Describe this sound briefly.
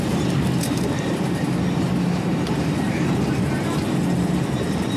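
A train running steadily, heard from inside the carriage: an even rumbling noise with a constant low hum underneath and an occasional faint click.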